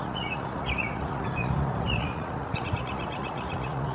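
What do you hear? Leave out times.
Small wild birds chirping over and over.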